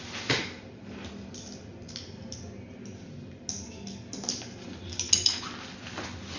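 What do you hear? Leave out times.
Scattered clinks and knocks of small hard objects being handled and set down.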